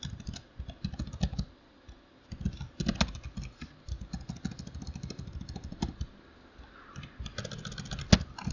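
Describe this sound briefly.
Typing on a membrane keyboard in irregular bursts of keystrokes.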